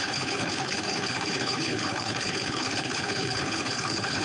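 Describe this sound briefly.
Cine film projector running: a steady, fast mechanical clatter with a constant motor whine, unchanged throughout.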